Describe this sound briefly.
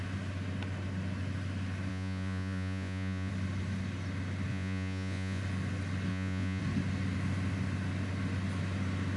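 Diesel engine of heavy road-construction machinery running steadily with a low, even hum, growing gradually louder as its higher-pitched mechanical noise builds.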